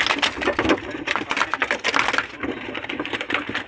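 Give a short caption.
Rapid, irregular tapping and knocking of a freshly caught fish thrashing on a boat's deck.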